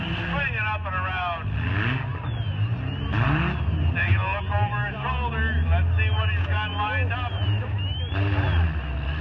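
Demolition derby cars' engines running and revving, loudest in the middle of the stretch, with a broad burst of noise about three and a half seconds in, heard under voices from the crowd and the announcer.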